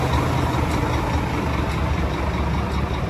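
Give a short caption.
Scania G320's nine-litre five-cylinder diesel engine idling steadily.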